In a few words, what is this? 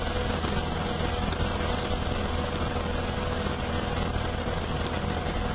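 hum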